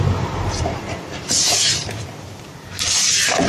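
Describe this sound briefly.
Spatula scraping and folding thick cake batter around a bowl.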